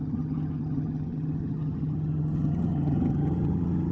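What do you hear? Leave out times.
Cruiser motorcycle engine heard from the rider's seat while riding.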